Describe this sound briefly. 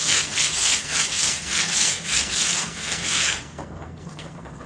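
Stiff broom scrubbing a wet concrete floor in rapid back-and-forth strokes, in two long spells. Before it, a hose sprays a faint hiss of water onto the floor.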